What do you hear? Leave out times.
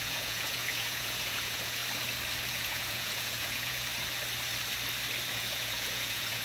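Steady outdoor night background noise: an even hiss with a constant low hum underneath, unchanging throughout.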